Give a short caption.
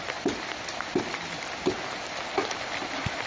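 A tool striking wood in a steady chopping rhythm.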